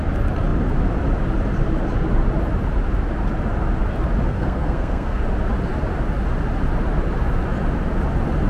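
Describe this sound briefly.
Steady traffic rumble from vehicles on the elevated motorway overhead, a continuous heavy low-end drone with no single vehicle standing out.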